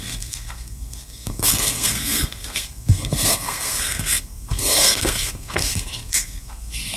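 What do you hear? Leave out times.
Sheet of origami colour paper rustling, sliding and crinkling as hands fold it and press the creases flat, in irregular swishes with a few sharp clicks.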